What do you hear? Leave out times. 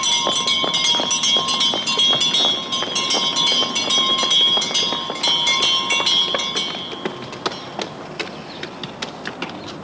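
A school handbell rung rapidly and without pause.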